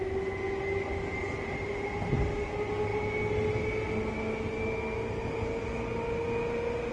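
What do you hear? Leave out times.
Seibu 2000 series electric train heard from inside the car while running.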